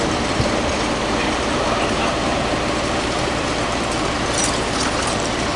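Steady hiss of a Carlisle CC glassworking torch flame burning at the bench, with a few faint light clicks of glass about four and a half seconds in.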